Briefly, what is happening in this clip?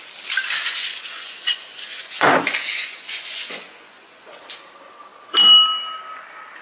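Dishes, glassware and cutlery clinking and being set down, with stretches of running water between.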